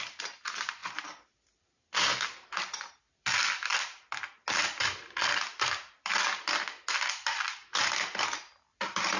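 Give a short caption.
Small metal screws, bolts, washers and allen keys from a flat-pack furniture hardware kit clinking and rattling as fingers rummage through them in a small tray.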